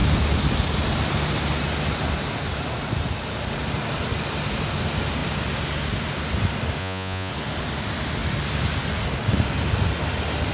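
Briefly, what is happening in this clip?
Pressure washer jet rinsing foam off a car's alloy wheel and tyre: a loud, steady hiss of spraying water with a low hum underneath.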